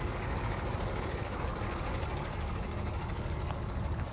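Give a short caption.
1996 International 4900's DT466 inline-six diesel engine idling steadily.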